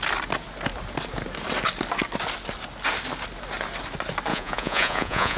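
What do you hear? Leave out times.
Players shouting to one another across an outdoor street hockey game, with frequent sharp clacks of hockey sticks hitting the ball and the asphalt court.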